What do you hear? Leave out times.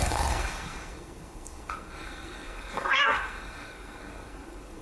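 Slow, deep breathing.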